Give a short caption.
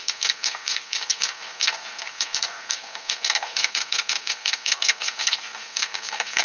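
Knife chopping bell peppers on a plastic cutting board: quick, repeated clicks of the blade striking the board, in runs with brief pauses.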